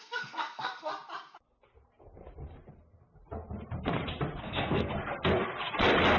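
Loud, distorted thumping and crashing through a security camera's microphone as a flat-screen TV is knocked over off its stand, starting about three and a half seconds in.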